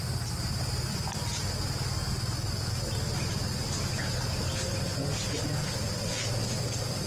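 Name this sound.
insects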